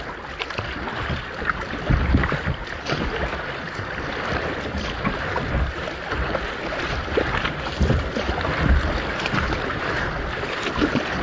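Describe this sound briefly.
Sea kayak moving through choppy sea water: a steady splashing hiss of water breaking along the bow, with irregular low gusts of wind buffeting the microphone.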